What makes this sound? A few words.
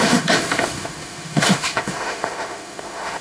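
handling noise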